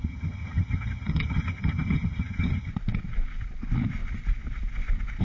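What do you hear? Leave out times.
A tracking dog moving through grass, heard through a camera on its harness: irregular low thuds of its footfalls and body movement, with three sharp knocks of the camera mount over a steady hiss.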